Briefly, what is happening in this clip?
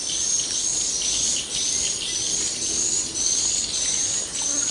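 Wild insects and birds calling.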